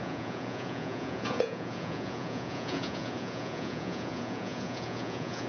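Hotteok frying in a shallow pan of hot oil, a steady sizzle, with a sharp metallic clink about one and a half seconds in.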